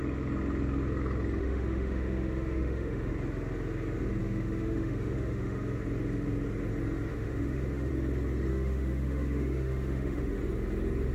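Ford F-150 pickup's engine idling steadily, a low, even exhaust note.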